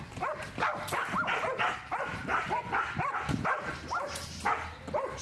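A protection-trained dog barking over and over at a decoy, about two to three short barks a second without a break.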